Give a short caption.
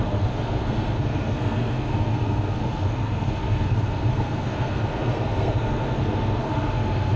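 Steady airflow noise inside an unpowered Grob 102 glider's cockpit in flight: air rushing over the canopy and fuselage, a loud, even low rumble with a hiss above it.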